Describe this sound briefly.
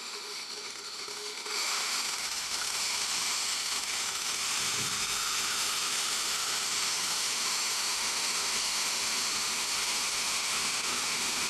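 DC motor driving a homemade gearbox of a plastic gear and angle-grinder gears, spinning the wheels with a steady whine and gear noise.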